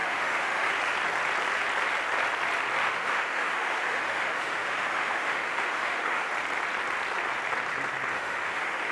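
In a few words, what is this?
applause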